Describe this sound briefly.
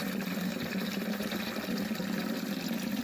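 Water running steadily from an outdoor garden tap into a plastic pigeon drinker, splashing as the drinker fills.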